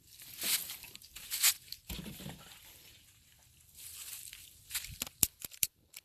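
Rustling and crunching of dry leaves and swing fabric being handled, with a dull bump a little over one and a half seconds in. Near the end comes a quick run of sharp clicks from a long-nosed butane utility lighter being sparked and lit.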